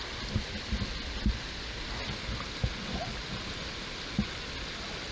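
Small rocky creek running steadily over stones, a constant rushing hiss, with a few dull low knocks scattered through it.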